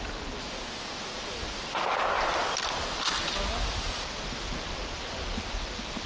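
A single sharp rifle shot a little over three seconds in, with a fainter crack just before it.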